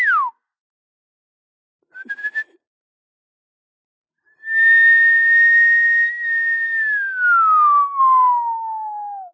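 Mouth whistling: a quick whistle that swoops up and down, a short rising chirp in a few quick pulses about two seconds in, then a long whistle starting about four and a half seconds in, held on one note and then sliding steadily down in pitch before it stops.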